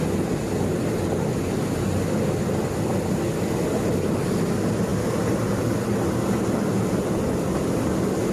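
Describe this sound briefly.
Running noise of a moving diesel passenger train heard from an open window: a steady engine drone over rumble and rushing air.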